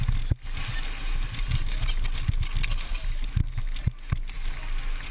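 Steady rumble and hiss of wind and BMX tyres on a packed-dirt track, heard through a helmet-mounted GoPro, with several sharp knocks as the bike hits bumps, one about half a second in and three close together near the end.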